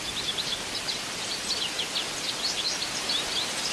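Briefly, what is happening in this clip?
Forest ambience.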